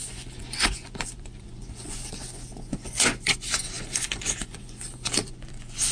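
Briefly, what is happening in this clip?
Cardboard box being handled and turned over in the hands: scattered taps and knocks against the cardboard.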